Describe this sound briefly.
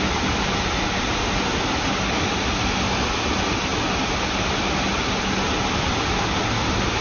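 Steady hissing cabin noise inside a McDonnell Douglas MD-80 taxiing, its two rear-mounted Pratt & Whitney JT8D turbofans running at idle thrust, with a faint low hum beneath.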